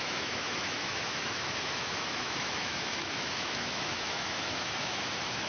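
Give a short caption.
Spring water gushing from a cave and tumbling down a rocky creek bed as a foaming whitewater torrent, a steady, even rush.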